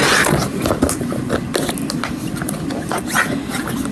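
Plastic-wrapped craft packages being handled and moved: a short burst of crinkling and rustling at the start, then scattered light clicks and rustles.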